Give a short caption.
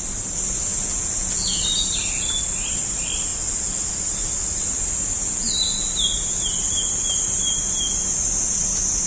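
A steady, high-pitched insect drone of crickets or cicadas.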